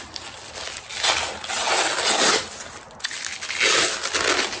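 Wrapping being crinkled and peeled off a beeswax candle by hand, in two rustling spells: one about a second in, a shorter one near the end.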